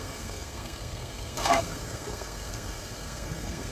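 Battered potato wedges frying a second time in hot oil: a steady low sizzle, with one brief clink about one and a half seconds in.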